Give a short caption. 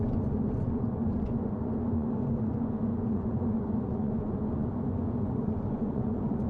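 Steady road and engine noise inside a Scion tC at freeway speed.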